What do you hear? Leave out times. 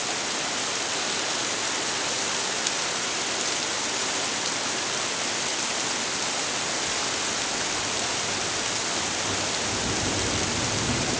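Steady rain falling through tree leaves, slowly growing heavier.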